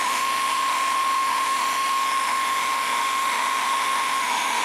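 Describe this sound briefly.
Handheld hair dryer running, blowing hot air onto a TV main board.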